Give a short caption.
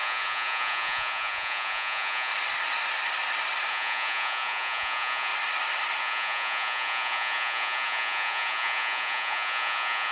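Handheld gas torch burning with a steady hiss as its flame is played over a red oak bowl to dry off the surface water, with a thin whistle in the flame that shifts in pitch a couple of times.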